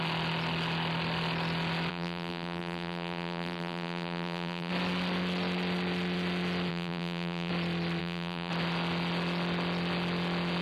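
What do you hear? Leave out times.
BMW R1200RT's flat-twin boxer engine running at steady riding revs under a constant rushing noise.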